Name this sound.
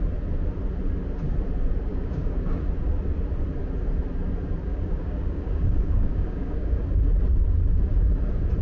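vehicle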